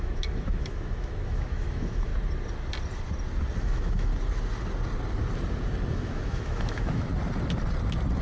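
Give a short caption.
Car driving over a rough dirt track, heard from a camera mounted on the outside of the body: a steady rumble of engine and tyres with wind buffeting the microphone.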